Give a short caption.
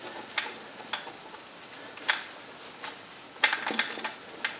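Light, irregular clicks and taps of a plastic tail light lens being handled and turned over for inspection.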